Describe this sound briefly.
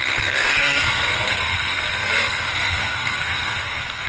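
Yamaha YZ250 two-stroke motocross bike engine, heard from the rider's helmet, revving hard with its pitch rising and falling over and over as the throttle opens and closes and the gears change.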